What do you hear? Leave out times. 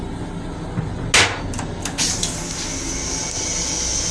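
Inside a Metro-North M7 railcar restroom: the steady low rumble of the railcar, with spells of the sink faucet's water running and a few sharp knocks.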